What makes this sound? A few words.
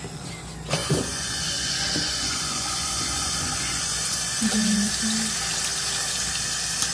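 water tap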